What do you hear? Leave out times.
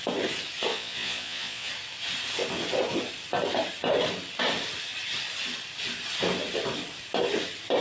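Minced pork and garlic sizzling in hot oil in a steel wok.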